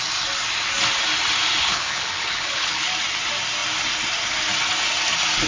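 Pork belly pieces sizzling steadily in a hot pan as they brown, their own fat rendering out.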